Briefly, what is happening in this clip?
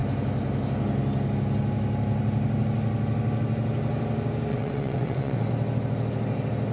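Semi-truck engine running steadily while driving, heard from inside the cab as a continuous low drone.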